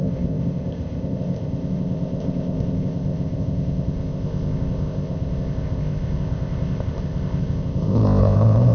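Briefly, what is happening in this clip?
Dodge Ram 1500's V8 running through a twin 3-inch cat-back exhaust with twin round mufflers and 5-inch tips, heard from the back of the truck while it drives.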